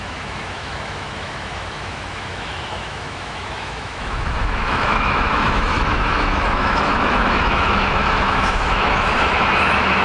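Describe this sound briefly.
Aircraft engine noise at an airport. It is steady.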